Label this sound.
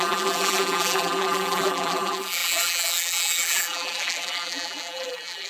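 power tool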